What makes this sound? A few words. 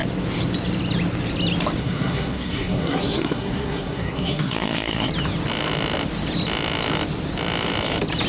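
telephone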